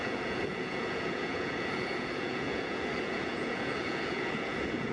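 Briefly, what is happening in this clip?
Open freight wagons of a long coal train running past close by.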